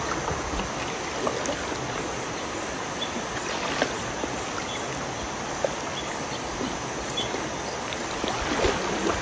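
Shallow river water lapping and trickling steadily, with a few small splashes as an elephant wades through it.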